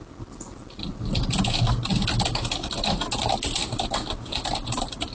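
Typing on a computer keyboard: a fast run of key clicks that starts about a second in and stops shortly before the end.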